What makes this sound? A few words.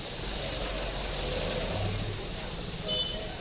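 street traffic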